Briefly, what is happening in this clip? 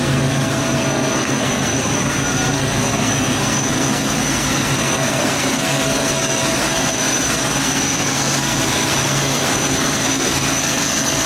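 Steady machine hum and hiss with a thin high whine, held throughout and growing slightly louder: a powered-up CNC lathe idling, its hydraulic unit and cabinet cooling fans running.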